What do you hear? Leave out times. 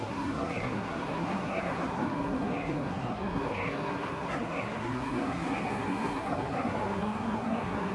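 Street traffic noise, a steady wash of passing cars.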